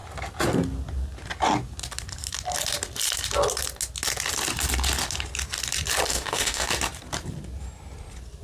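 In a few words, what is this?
foil wrapper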